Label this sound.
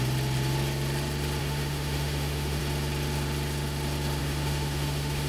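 fire pump engine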